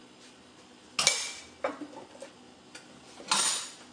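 Kitchenware clinking and clattering twice, a sharp clink about a second in with a short ringing tone, and another clatter a little past three seconds in.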